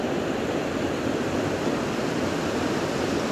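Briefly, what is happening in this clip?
Creek water rushing steadily over a rocky riffle into a pool, an even rushing sound.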